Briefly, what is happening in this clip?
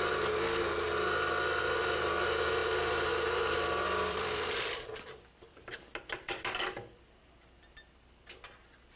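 Scroll saw running and cutting through a photo-mounted wooden board: a steady rasping buzz.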